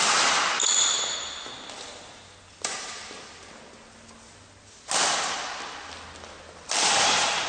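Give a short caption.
Badminton racquets striking a shuttlecock back and forth in a long rally.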